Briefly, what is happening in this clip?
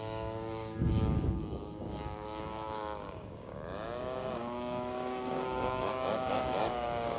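DLE 130 twin-cylinder two-stroke gasoline engine swinging a Falcon 28x10 propeller on a large-scale RC aerobatic plane in flight, during its break-in. The engine note rises and falls over and over as the throttle changes and the plane passes.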